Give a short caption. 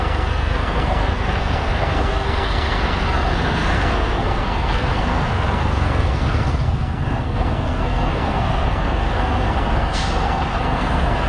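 Motorcycle engine running steadily while riding along a street, with a constant low rumble and traffic around it.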